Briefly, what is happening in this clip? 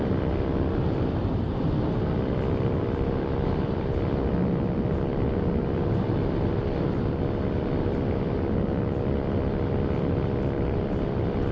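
Yamaha NMAX 180cc scooter's engine running under throttle through an AHM aftermarket exhaust at speed, a steady drone that slowly rises in pitch as the bike gains speed.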